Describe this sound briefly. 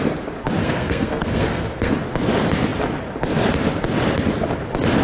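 Professional aerial fireworks display.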